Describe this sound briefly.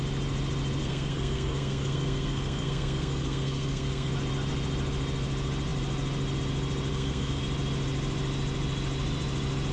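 Helicopter in steady flight: a loud, unchanging drone of engine and rotor with a thin high whine on top.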